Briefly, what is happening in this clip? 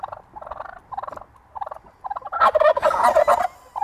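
Two young male wild turkeys (jakes) calling repeatedly in short calls at close range.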